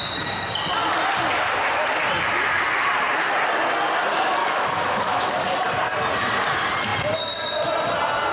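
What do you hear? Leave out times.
Basketball dribbled on a hardwood gym floor during a youth game, with players' and spectators' voices echoing in the large hall. Three short, high referee whistle blasts sound at intervals.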